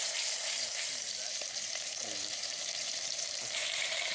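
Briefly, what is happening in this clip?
Bacon frying in hot oil in a small camping pot over a gas canister stove: a steady crackling sizzle.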